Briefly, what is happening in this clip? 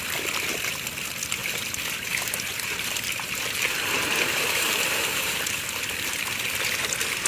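Shallow water sloshing and splashing steadily around men wading waist-deep while they work a bamboo fence fish trap, with many small quick splashes throughout.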